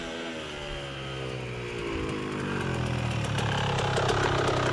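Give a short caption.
Dirt bike engine approaching, growing louder with revs rising and falling.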